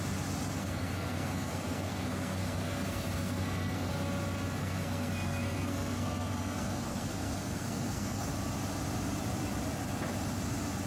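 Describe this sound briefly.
Caterpillar 320D hydraulic excavator with its diesel engine running steadily under load as it digs.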